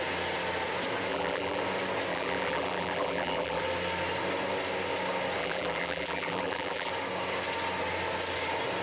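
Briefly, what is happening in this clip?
John Deere 470G demolition excavator's diesel engine and hydraulics running steadily under load, with a wavering high whine, and a few short knocks and crashes of brick rubble scattered through.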